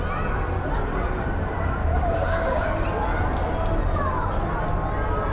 Istanbul, Tarlabasi - Sound of prayer from the roof on the 5th floor
12 August, 22:00